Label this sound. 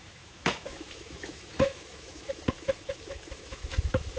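hand tool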